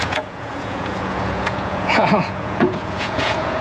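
A few sharp clicks and knocks from the polystyrene lid of a poly beehive as it is lifted off and set aside, over a steady background hiss.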